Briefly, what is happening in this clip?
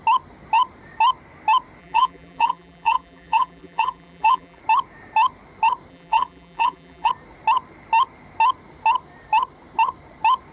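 White-breasted waterhen calling.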